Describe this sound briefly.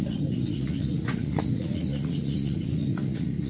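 Small birds chirping and twittering in short, scattered calls over a steady low background rumble.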